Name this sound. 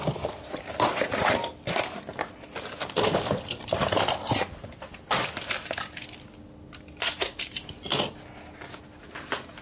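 plastic bag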